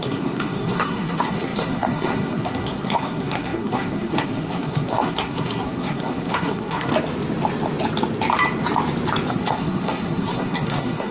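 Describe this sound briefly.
Terrier mix dog eating canned wet food mixed with kibble: faint, mushy chewing with many small irregular clicks.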